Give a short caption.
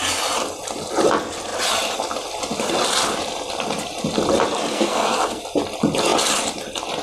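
Soya-chunk curry gravy bubbling at a boil in a pan, with a steel ladle stirring through it and a few light clicks against the pan.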